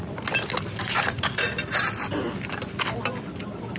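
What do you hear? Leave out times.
Handheld electric drill boring through a flat steel strip in several runs, its whine rising and falling as the bit loads up in the metal. Between runs come sharp taps of a hammer on the steel.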